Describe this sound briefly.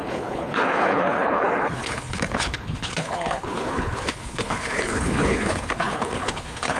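Skateboard wheels rolling on concrete.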